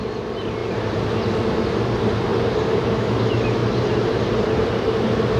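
Honeybees buzzing around an opened hive and a frame held up out of it: a steady, even hum.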